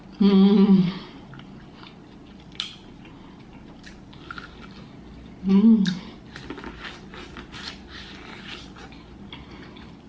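A person chewing a mouthful of corn on the cob close to the microphone, with many small moist clicks and crunches of the kernels. Two short, loud hummed 'mmm' sounds come about half a second in and again about five and a half seconds in.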